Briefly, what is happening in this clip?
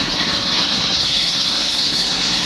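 Stationary single-cylinder diesel engine running steadily, driving a circular saw blade that rips a coconut-wood plank.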